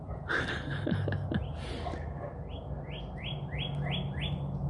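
A bird singing a quick run of about six short notes, each dropping in pitch, in the second half, after a few short pops near the start.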